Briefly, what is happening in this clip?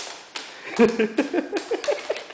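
Light clicks and taps of a dog's shoes on a wooden floor.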